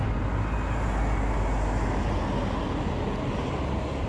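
Steady road noise from riding a fat-tyre e-bike in traffic: tyres rolling on tarmac and cars in the road ahead, under a constant low rumble, with a brief louder knock right at the start.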